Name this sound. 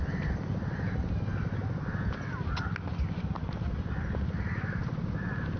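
crow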